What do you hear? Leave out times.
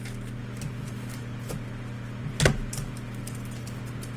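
Trading cards being handled on a table: scattered light clicks and taps.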